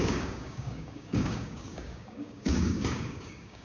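Blows landing in kickboxing sparring, with boxing gloves and shin guards taking the hits: three heavy thuds, the third, about two and a half seconds in, the loudest.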